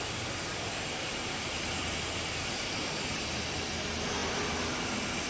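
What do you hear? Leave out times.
Workshop machinery running: a steady mechanical hum.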